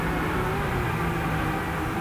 Cock o' the North road races ... Oliver's Mount ... 600cc motorbike practice ...